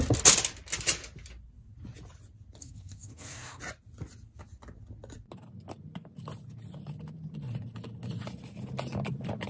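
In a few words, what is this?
plastic wrap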